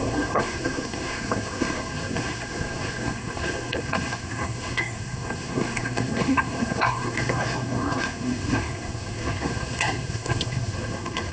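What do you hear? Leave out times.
Cutlery and dishes clinking at a meal table in scattered sharp clicks.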